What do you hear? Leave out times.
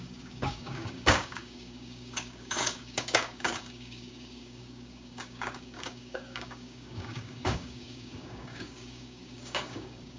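Metal kitchen utensils clinking and clattering as someone handles them.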